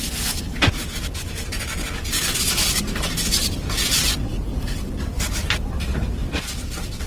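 A hand-held pad rubbed over a small finished wooden board in short scraping strokes, with a few light wooden knocks as pieces are handled and set down.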